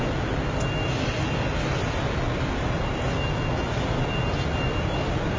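Steady, even roar of a car-factory hall, heaviest in the low end, with a faint thin high whine that comes and goes.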